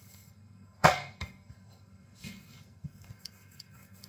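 Bread dough being worked with a wooden rolling pin on a granite countertop: one sharp thump about a second in, a smaller knock just after, then a few faint taps and rubbing.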